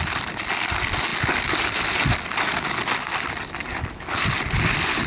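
Plastic bag crinkling and rustling as it is handled.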